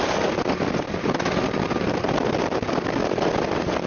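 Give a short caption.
A vehicle driving on a snowy road.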